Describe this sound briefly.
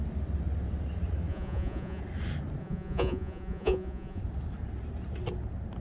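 Steady low outdoor rumble of traffic and wind.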